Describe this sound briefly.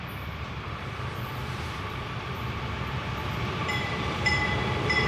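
CN diesel locomotive and train approaching on the rails, its rumble growing steadily louder.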